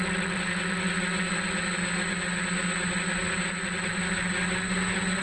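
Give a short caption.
F550 hexacopter's six electric motors and propellers buzzing steadily in flight, recorded from on the airframe.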